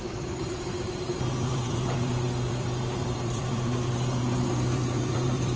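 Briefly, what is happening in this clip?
Combine harvester running while harvesting grain, heard from inside the cab.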